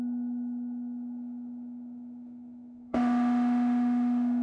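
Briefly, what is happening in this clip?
Small hand-hammered Nepalese nipple temple gong ringing with one steady low note and its overtones, slowly fading.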